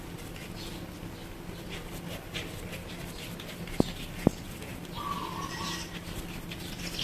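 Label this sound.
hands kneading dough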